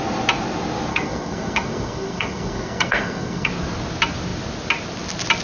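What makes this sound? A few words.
clock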